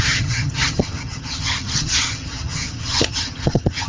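Whiteboard duster wiping marker writing off a whiteboard in repeated back-and-forth strokes, with a few sharp knocks near the end.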